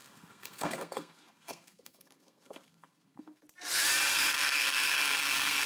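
Hand brace turning an auger bit into pine: faint creaks and clicks, with one sharper knock about half a second in. About three and a half seconds in, an electric jigsaw starts suddenly and runs steadily, cutting into the wooden edge of the tabletop; it is the loudest sound.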